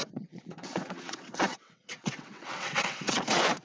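Rubbing and scraping on the microphone of a handheld camera as it is turned: irregular rustling, a sharp knock a little under halfway, and the loudest rush of rustling near the end.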